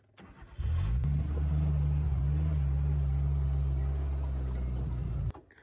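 A four-wheel-drive vehicle's engine starts about half a second in, rises briefly in pitch as it catches, then runs steady and loud. The sound cuts off suddenly near the end.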